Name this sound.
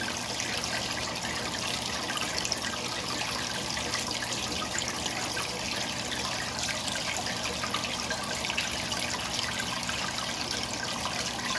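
aquarium water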